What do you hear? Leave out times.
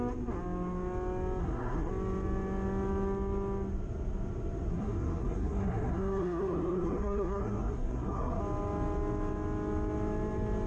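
Spec MX-5 race car's 2.0-litre four-cylinder engine heard from inside the cockpit under hard acceleration on track.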